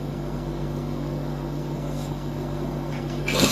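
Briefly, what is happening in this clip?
Electric sewing machine: a steady electric hum.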